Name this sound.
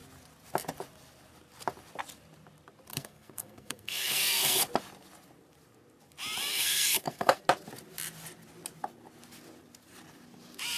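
cordless drill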